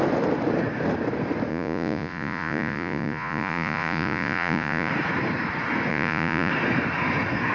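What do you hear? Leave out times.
Gulfstream G550 business jet's twin Rolls-Royce BR710 turbofans running at taxi power: a steady jet whine and rumble.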